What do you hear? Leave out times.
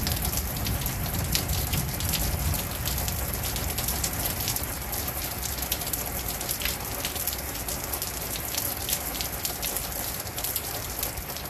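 Steady rain falling.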